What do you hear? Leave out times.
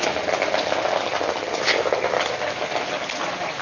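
Storm wind and rain noise.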